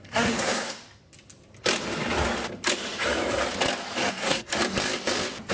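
Ryobi cordless drill spinning the bolts on a bucket seat's side-mount bracket to change the seat's tilt: a short run, then after a pause a longer run of several seconds.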